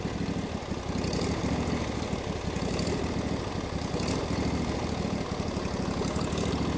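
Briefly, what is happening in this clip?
A freshly rebuilt Briggs & Stratton Intek I/C 20 HP V-twin engine running steadily at idle on its first test run.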